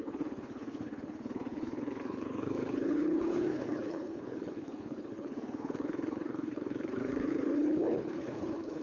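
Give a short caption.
Yamaha Serow 225's air-cooled single-cylinder four-stroke engine at low riding speed.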